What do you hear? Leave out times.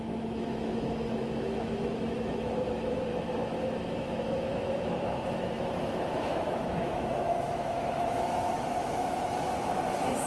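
Inside a Kawasaki Heavy Industries C151 metro car accelerating through a tunnel: the traction motor whine rises slowly in pitch over the rumble of wheels on rail.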